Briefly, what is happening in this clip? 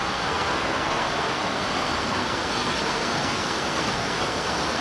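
Steady rush of airflow noise on an FPV plane's onboard camera in flight.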